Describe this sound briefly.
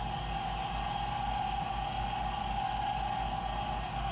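Smithy 1220 LTD combination lathe-mill running steadily in milling mode, its 3/16-inch end mill cutting into a metal plate while the table is fed along. The machine's motor and spindle give an even, unchanging tone.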